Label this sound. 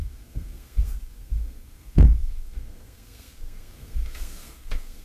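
thud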